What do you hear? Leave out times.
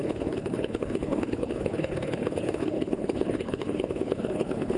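Two-stroke dirt bike engine under way.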